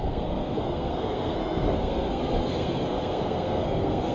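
Ocean surf washing against the shore with wind rumbling on the microphone, a steady noise without distinct strokes.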